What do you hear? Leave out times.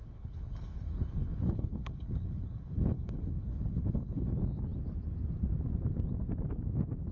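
Wind buffeting the microphone.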